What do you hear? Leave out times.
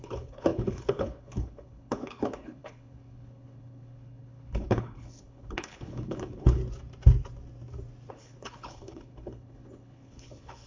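The case of a Biosys BPM-200 pulse oximeter being handled and its cover worked off and lifted away: irregular knocks, clicks and scrapes of the casing, with a faint low steady hum underneath.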